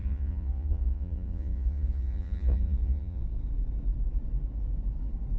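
Steady low rumble of a car on the move: engine and road noise heard from inside the cabin.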